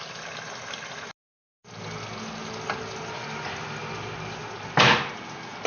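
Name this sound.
cooking pot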